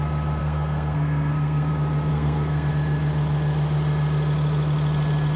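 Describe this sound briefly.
Oliver 1650 tractor engine running steadily.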